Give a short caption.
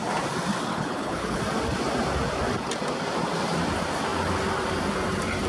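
Road traffic passing close by: a diesel truck and several cars driving past, engines running and tyres on the road, the engine pitch shifting as each vehicle goes by.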